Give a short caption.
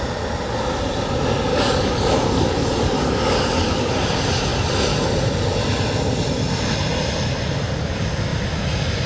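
Aircraft engines running.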